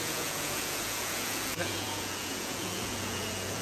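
Steady, even hiss with a low hum underneath and a brief tick a little under two seconds in.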